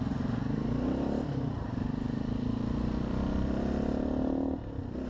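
Viar Cross X 200 motorcycle's single-cylinder engine pulling away and accelerating. Its pitch climbs and drops back about one and a half seconds in and again near the end, as at each upshift.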